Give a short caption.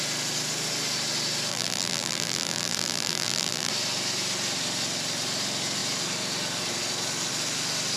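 Wood-Mizer LT15 portable band sawmill running steadily, its band blade sawing through a hard maple log. Engine hum sits under a dense, even sawing hiss, with no breaks.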